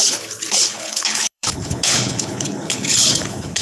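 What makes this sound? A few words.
spatula stirring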